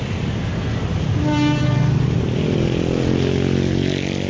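Diesel locomotive engine running with a steady low hum, and a short horn toot about one and a half seconds in.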